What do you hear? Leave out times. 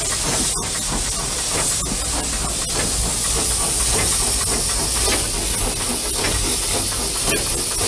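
Steam locomotive starting away, heard from the cab: a steady hiss of steam from the open cylinder drain cocks, which let the water out of the cylinders, over a low rumble that grows louder as the engine gets moving.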